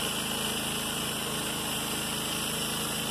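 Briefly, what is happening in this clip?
Wood-Mizer LT35 portable band sawmill running steadily under load as its band blade saws through a log.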